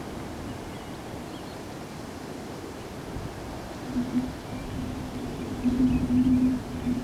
Lithuania, Klykiai, wind in the bottle
on a hill, wind singing in the empty bottle
10 June 2011, ~15:00